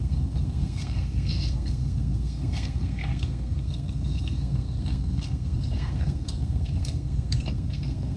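A person chewing and biting into a burger close to the microphone: irregular short wet mouth clicks and ticks over a steady low hum inside a car.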